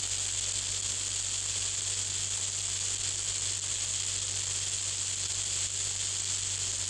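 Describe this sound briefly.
Steady hiss of wind rushing over a vehicle-mounted camera at road speed, brightest high up, with a low steady drone underneath.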